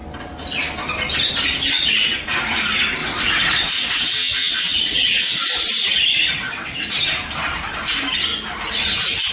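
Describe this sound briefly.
Budgerigars chattering.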